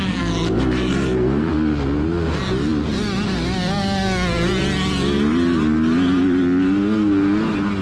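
Motocross bike engine heard from on board while being ridden, its pitch climbing and dropping over and over as the rider works the throttle and gears through the turns.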